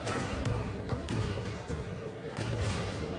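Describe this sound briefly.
Basketballs being dribbled and bounced on a hard indoor court. The thuds come irregularly and echo in the large hall, over indistinct voices.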